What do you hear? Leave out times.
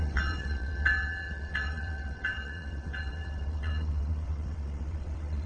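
BNSF diesel freight locomotives passing close by, their engines a deep steady rumble.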